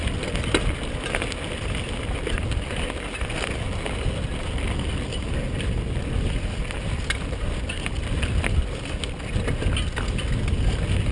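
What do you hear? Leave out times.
Mountain bike ridden over a dirt-and-gravel singletrack: tyres rolling and the bike rattling over the rough ground.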